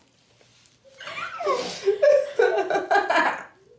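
A person laughing: a rising-and-falling vocal sound about a second in, then a run of short, quick pulses of laughter that stops shortly before the end.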